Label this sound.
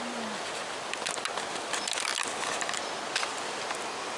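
clicks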